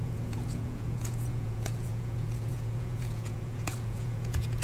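Topps Chrome baseball cards being flicked and slid past one another in the hands: a scattered string of light clicks and snaps over a steady low hum, with one louder knock near the end.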